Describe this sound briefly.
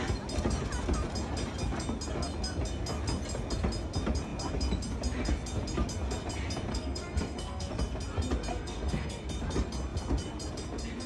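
Narrow-gauge steam-hauled passenger train rolling past: a steady low rumble with rapid, even clicking from the wheels and rail joints.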